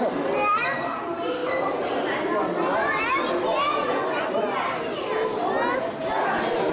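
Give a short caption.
A crowd of young children chattering and calling out all at once, many high voices overlapping continuously.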